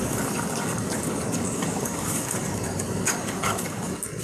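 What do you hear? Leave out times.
Turkeys pecking at a half watermelon, their beaks making faint, scattered ticks and wet pecks on the flesh.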